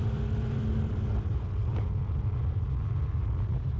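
Aprilia Tuono V4 motorcycle running at a steady cruise, its V4 engine note low under heavy wind rumble on the onboard microphone.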